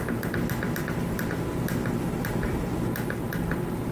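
Temperature-control buttons on a Saladmaster electric oil-core skillet being pressed over and over, about twenty quick, faint clicks at roughly four a second, as the set temperature is stepped down to 250°F.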